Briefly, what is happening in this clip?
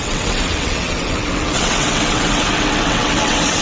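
Indian Railways WAG-7 electric locomotive hauling a freight train along the line: a loud, steady rumble of wheels on rail.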